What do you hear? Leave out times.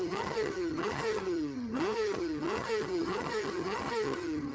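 BMW S1000RR inline-four engine revved hard on the spot.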